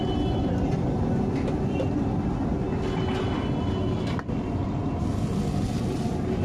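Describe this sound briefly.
Steady loud din of a busy roadside food stall and street, with scattered sharp clinks of steel plates, ladles and spatulas on the iron dosa griddle and short high tones now and then.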